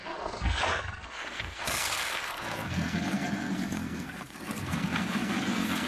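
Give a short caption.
A deep animal roar and growl.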